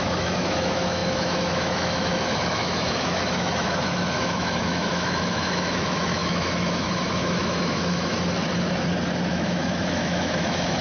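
Kubota DC-93 rice combine harvester's diesel engine and threshing gear running steadily while it harvests rice.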